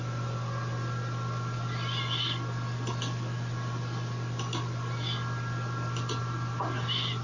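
Three faint computer mouse button clicks, each a quick pair, about a second and a half apart, over a steady low hum.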